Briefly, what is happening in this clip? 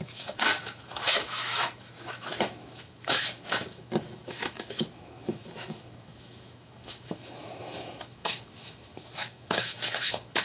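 Tarot deck being shuffled by hand: runs of quick papery card slaps and rubs, with short pauses between runs.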